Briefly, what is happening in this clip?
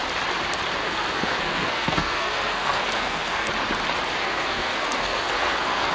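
Small mountain brook babbling over rocks.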